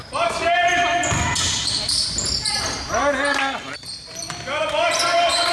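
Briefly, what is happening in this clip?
Basketball game on a hardwood gym court: the ball bouncing, with high-pitched shouts and calls from players and spectators.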